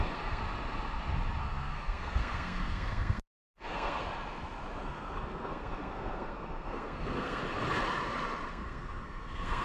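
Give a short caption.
Small shore-break waves washing up the sand, their foam fizzing over the shallows, with wind buffeting the microphone as a low rumble.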